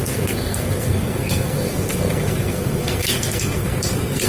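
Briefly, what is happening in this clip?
Birds chirping faintly over a steady low hum.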